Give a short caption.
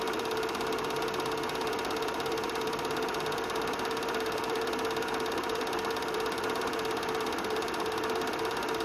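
A film projector running: a steady mechanical whirring with a constant hum that does not change.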